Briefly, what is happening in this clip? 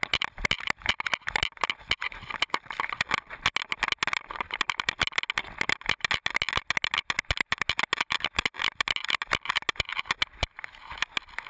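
Rapid, continuous clattering of a loosely mounted GoPro camera knocking in its harness mount on a moving whippet's back, over a steady rushing noise.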